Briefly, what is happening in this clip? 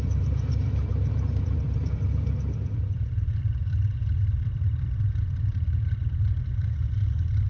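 Tracked armoured vehicles (Warrior infantry fighting vehicles and a CRARRV) driving in column: a deep, loud engine-and-track rumble.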